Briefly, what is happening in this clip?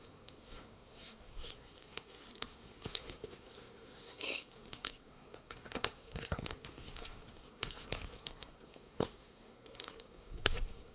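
Tarot cards being handled and gathered up: irregular snaps, flicks and short swishes of card stock.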